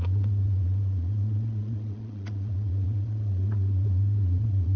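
Steady low hum from the fermentation chamber's cooling unit running, with a few faint clicks.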